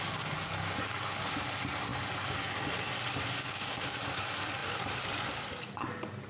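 Golgappa (pani puri) puris deep-frying in hot oil in a steel kadhai on high heat: a steady sizzle with a few faint clicks. The sizzle fades out near the end.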